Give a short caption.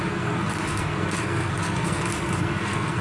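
Steady hum of a running kitchen exhaust fan.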